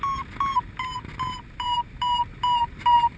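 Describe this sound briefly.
Paragliding variometer beeping its climb tone.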